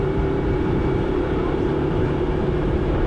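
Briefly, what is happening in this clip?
Motorbike engine running steadily during a ride.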